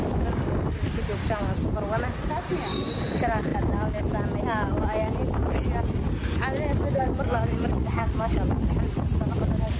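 A woman talking to the camera in bursts over a steady low rumble.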